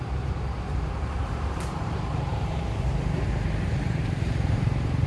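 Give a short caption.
Outdoor road traffic.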